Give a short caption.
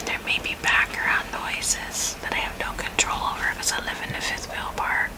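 A woman whispering softly, the words too breathy to make out, with a few small clicks in between.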